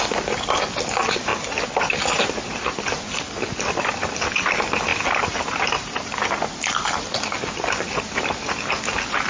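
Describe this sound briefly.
A person biting and chewing sauce-covered fried pork ribs, tearing meat off the bone, with many short, irregular crunches and mouth clicks.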